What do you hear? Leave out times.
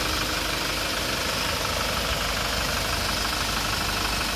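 2008 Kia Sorento engine idling steadily, heard close up from the open engine bay.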